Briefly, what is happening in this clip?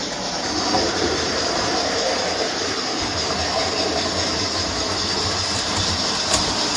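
Trix HO-scale 040D model steam locomotive and its wagons running on the layout track: a steady steam-like hiss over the rolling rattle of small wheels on the rails.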